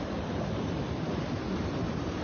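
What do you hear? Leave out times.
Sea surf washing in over low rocks at the water's edge: a steady rush of breaking, foaming water.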